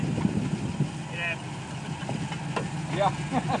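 A Jeep's engine idling steadily while the vehicle sits in the mud.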